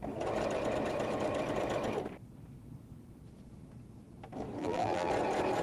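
Electric sewing machine stitching pieced quilt fabric in two runs of about two seconds each, with a short pause between them.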